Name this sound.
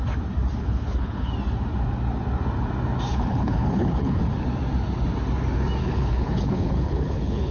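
car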